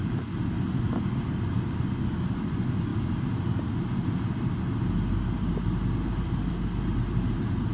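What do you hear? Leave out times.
Steady low rumble of a car in motion, heard from inside the cabin: engine and tyre noise with no sudden events.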